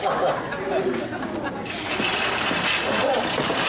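People talking, indistinct voices and chatter.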